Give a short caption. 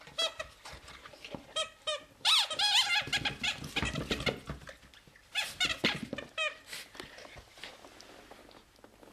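A rubber bone squeaky toy squeaking over and over in irregular bursts as a Havanese bites and chews it. There is duller rustling in between the squeaks.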